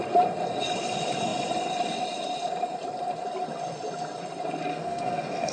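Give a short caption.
Underwater sound on a scuba dive: a steady hum over rumbling water noise.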